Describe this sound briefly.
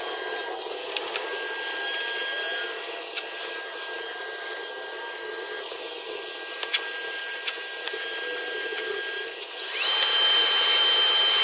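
Wood lathe running with a walnut bowl spinning on it while a cloth is held to the surface.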